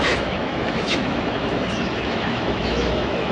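Outdoor backyard ambience: a steady faint background hiss with a few brief bird chirps in the first half.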